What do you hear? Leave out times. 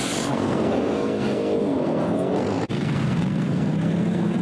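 ATV and side-by-side engines revving hard while churning through deep mud, the engine pitch rising and falling over and over as the throttle is worked.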